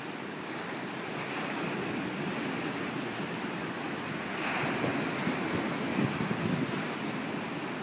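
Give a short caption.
Wind-driven surf breaking and churning over a rocky shore, with wind buffeting the microphone.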